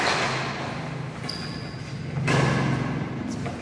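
Badminton rally echoing in a large hall: a sharp racket hit on the shuttlecock right at the start, then shoe squeaks on the court and further shots about one and a half and two and a half seconds in.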